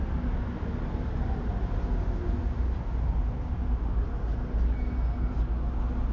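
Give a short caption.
Steady low rumble of road traffic on a busy city street, with a faint steady engine hum under it.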